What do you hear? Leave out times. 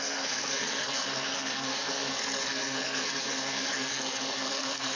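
Countertop blender running steadily at speed, loud and even, its motor hum holding one pitch while it blends a thick mixture of cream and dulce de leche.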